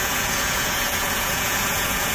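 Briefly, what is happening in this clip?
Weco red Bengal hand flare burning with a steady hiss.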